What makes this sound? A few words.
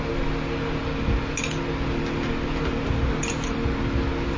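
utensil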